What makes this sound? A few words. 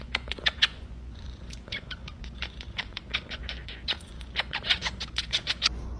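cat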